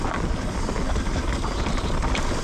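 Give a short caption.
Mountain bike rolling down a dirt trail: tyres rumbling over the ground, with irregular knocks and rattles from the bike over bumps, and wind on the action camera's microphone.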